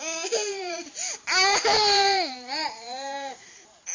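A toddler's high-pitched playful squeals and shrieks, the loudest and longest about one and a half seconds in, trailing off near the end.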